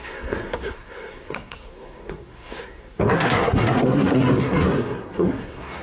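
A few sharp knocks, then about halfway through a sudden loud rattling rumble that lasts around two seconds and ends with another knock.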